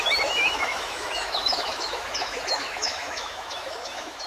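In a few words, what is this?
birds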